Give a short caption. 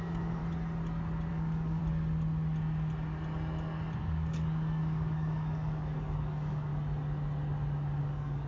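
2017 Subaru WRX's turbocharged 2.0 L flat-four, heard from the cabin while driving.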